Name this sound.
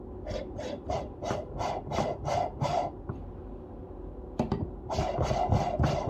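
coffee distributor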